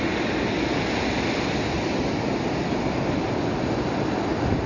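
Sea surf washing onto a sandy beach, a steady rush of waves, with some wind noise on the microphone.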